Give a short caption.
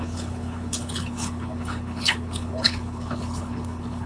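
Wet chewing, lip-smacking and finger-licking from people eating saucy barbecue chicken with their hands, as irregular moist clicks. A steady low hum runs underneath.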